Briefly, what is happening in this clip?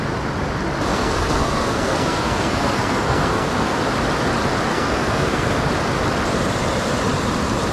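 Fast mountain stream rushing over boulders, a steady loud rush of whitewater.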